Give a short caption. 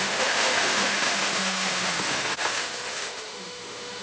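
Upright vacuum cleaner running over a pile of crunchy glitter and confetti debris.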